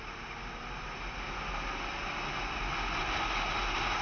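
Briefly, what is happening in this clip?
A vehicle under way on the road.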